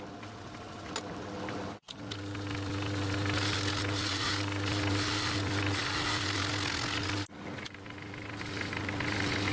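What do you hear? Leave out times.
Metal lathe running with a steady motor hum while its tool cuts a bronze cylinder end cover, the hiss of the cut coming and going.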